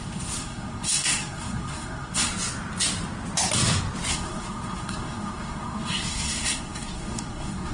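Cut palm leaves rustling and swishing as they are handled and set into floral foam, in several short bursts, the loudest about three seconds in.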